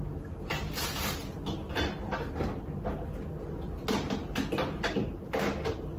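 Short clicks and knocks of containers and shelves being handled in an open refrigerator, over a low steady hum, with two louder knocks about four and five and a half seconds in.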